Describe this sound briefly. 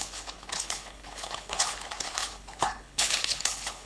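Baking parchment paper crinkling and rustling as it is pressed into a loaf pan.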